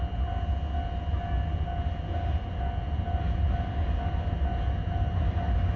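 Electric freight locomotive hauling a train of tank wagons, approaching at low speed: a steady low rumble, with a fainter high tone pulsing on and off in the background.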